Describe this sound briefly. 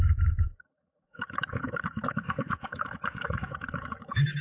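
A scuba diver's breathing heard underwater.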